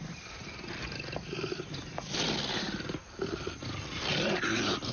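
Male and female leopards growling and snarling at each other, as the male asserts his dominance over the female at their first encounter. The growls grow louder about two and a half seconds in and again near four seconds.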